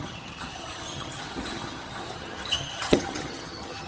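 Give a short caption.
Table tennis rally: the celluloid-type plastic ball is struck back and forth, giving a run of sharp clicks of bat on ball and ball on table.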